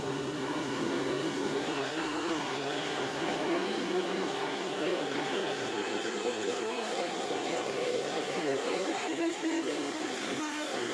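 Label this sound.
truck engine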